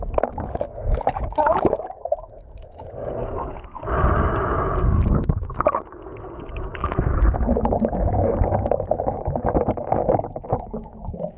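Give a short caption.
Muffled water sloshing and gurgling around a waterproof action camera as it dips in and out of the surface and moves underwater, in irregular surges with scattered sharp ticks.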